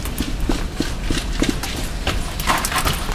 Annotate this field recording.
On the old castle stairs one can meet fast runners in the evening. After the midnight last tourists disappear and you could have the feeling that the mystic atmosphere, which unfortunately got lost long time ago.